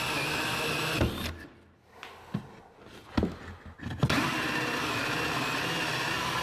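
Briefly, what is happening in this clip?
Cordless drill spinning a 1¼-inch hole saw through a pine hive shim.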